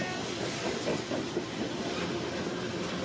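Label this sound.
freight train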